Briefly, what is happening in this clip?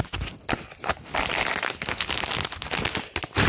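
A clear plastic underwear bag crinkling and rustling as it is opened and a pair of boxer briefs is pulled out.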